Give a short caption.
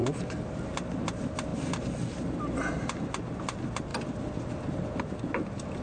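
A wrench working a brake line fitting at a metal frame bracket, with repeated short metallic clicks and scrapes.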